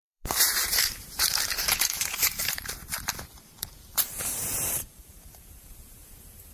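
A wooden match scraping and rasping against a matchbox striker, with a run of sharp clicks over several seconds and one sharp crack about three and a half seconds in, then it dies down to a quiet hiss as the match burns.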